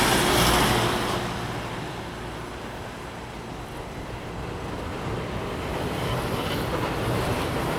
Next to the tracks, Traffic sound, the train passes by, Zoom H2n MS+XY
Yingge District, New Taipei City, Taiwan, 25 August, ~13:00